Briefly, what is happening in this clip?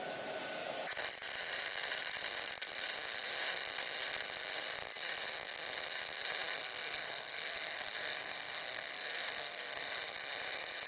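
Electric arc welding on a preheated cast-steel Dana 60 axle housing.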